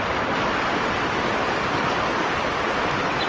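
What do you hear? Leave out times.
A river's water rushing steadily, with faint, short high chirps now and then.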